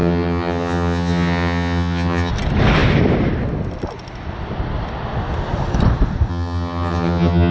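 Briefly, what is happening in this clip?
Wind rushing over an onboard camera microphone as the slingshot ride capsule swings high in the air, coming in uneven gusts with several stronger swells.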